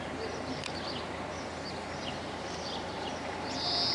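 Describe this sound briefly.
Outdoor ambience.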